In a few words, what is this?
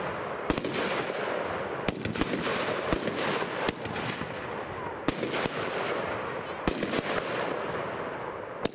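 firework cake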